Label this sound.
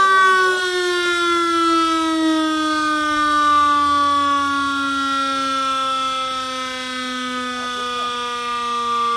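siren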